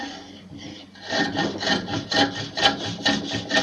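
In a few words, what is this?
file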